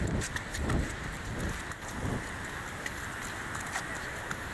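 Steady rushing noise of a swollen, muddy river in flood. In the first two seconds or so, four low thumps about two-thirds of a second apart, footsteps of someone walking over wet ground.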